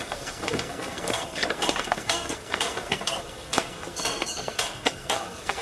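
Old railway train sound: wagons rattling and clanking with irregular knocks, and a few brief high squeals.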